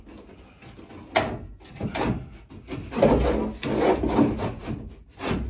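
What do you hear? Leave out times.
Wooden wiring trough being slid into place under timber framing: wood scraping and rubbing against wood, with several sharp knocks as it is pushed and tapped home.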